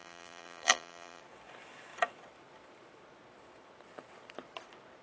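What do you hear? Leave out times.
Pet striped skunk shifting and stretching on a towel inside a hollow log.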